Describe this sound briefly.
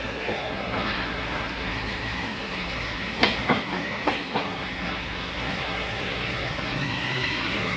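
A Sumitomo hydraulic excavator's diesel engine runs steadily under working load. A whine rises and falls as the boom and arm move, and a few sharp cracks and knocks come from the brush being worked.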